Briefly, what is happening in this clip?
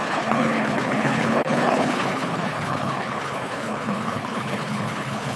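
1957 Chevrolet pickup truck's engine running as it drives closer, over road and traffic hum.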